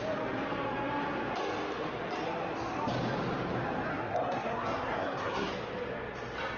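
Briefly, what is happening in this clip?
Ball hockey play in a large, echoing indoor arena: sharp knocks of sticks, ball and boards over the players' shouting and chatter.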